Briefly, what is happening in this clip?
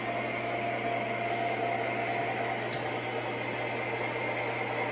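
O scale model trains running on three-rail track: a steady whirring of motors and wheels with a low hum under it and a few faint clicks as the wheels pass rail joints.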